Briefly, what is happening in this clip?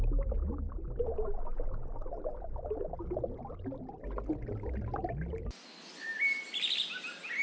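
Separate animal recordings cut together.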